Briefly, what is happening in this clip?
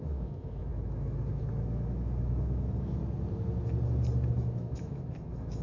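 Renault T 520 tractor unit's diesel engine pulling at full throttle with eco mode switched off, heard from inside the sound-insulated cab as a low, steady drone.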